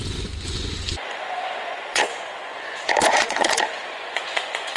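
Airsoft guns firing: a single sharp crack about two seconds in, a rapid rattling burst lasting under a second near the middle, and another single crack near the end.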